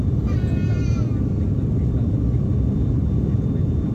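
ATR turboprop airliner's engines and propellers heard from inside the passenger cabin: a steady, loud drone with most of its weight low down. About half a second in, a brief high-pitched voice sounds over it for under a second.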